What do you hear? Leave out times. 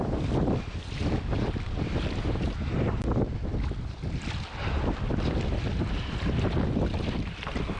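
Wind buffeting the microphone of a body-mounted action camera, with water rushing and splashing as a kiteboard cuts across choppy sea.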